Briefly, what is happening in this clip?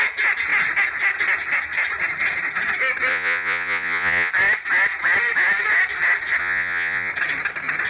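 Banded Honey Badger duck call blown in a continuous run of mallard-style quacking.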